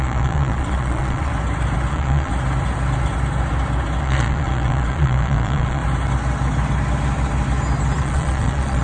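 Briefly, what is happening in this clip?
Heavy diesel engines of a dump truck and a LeeBoy asphalt paver running steadily while asphalt is fed into the paver, a constant low drone.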